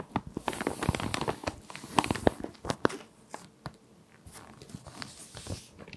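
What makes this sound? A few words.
magazine pages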